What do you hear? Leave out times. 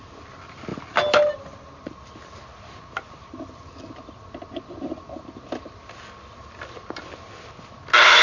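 A 2½-horsepower Skil circular saw running on a battery-fed 2000-watt inverter.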